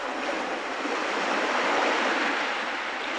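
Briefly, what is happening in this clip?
Small waves breaking gently and washing up a sandy beach.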